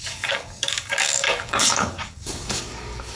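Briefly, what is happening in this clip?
Ratchet wrench clicking in bursts as it is swung on the crankshaft bolt that drives a front crankshaft seal installer tool on a BMW M52 engine.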